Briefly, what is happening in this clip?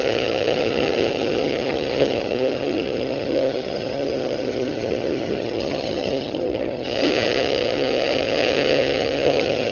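Tap water running into a stainless steel bowl and being poured over the lid of a hot pressure cooker standing in a steel sink, cooling it after cooking. The running water is steady, with a few sharp knocks of metal on metal.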